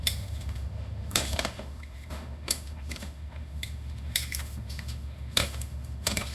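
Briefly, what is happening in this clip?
Metal spoons clinking and scraping against plates as food is scooped up.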